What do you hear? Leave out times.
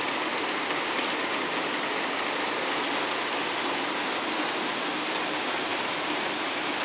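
Heavy tropical downpour: a steady, even hiss of rain pouring onto lawns, pavement and a parked car, with no let-up.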